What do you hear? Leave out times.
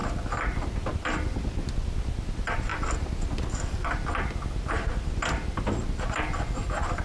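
Double-roller steel timing chain and sprocket being handled and fitted by hand: scattered light metallic clicks and clinks of chain links and sprocket, a few sharper knocks among them.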